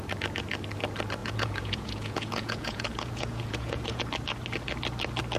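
North American beaver chewing leaves at close range: rapid crunching clicks, several a second. A steady low hum runs underneath.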